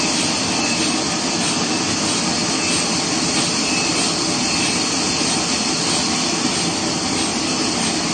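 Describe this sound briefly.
Horizontal bandsaw mill running with its blade cutting lengthwise through a neem log: a steady, unbroken sawing noise.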